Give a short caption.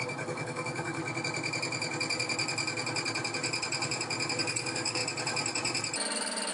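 Boxford lathe running an end mill across the face of a small nut held on the compound slide: milling in the lathe, a steady machining sound with a fast rhythmic pulsing and a high whine.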